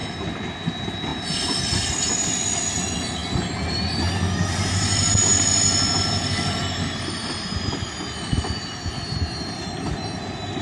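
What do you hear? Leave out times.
Passenger train moving slowly on curved track.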